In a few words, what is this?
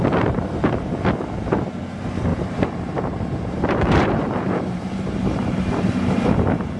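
tractor engine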